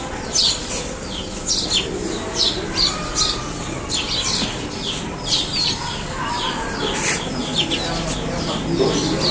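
Small birds chirping: short, high chirps repeating about twice a second.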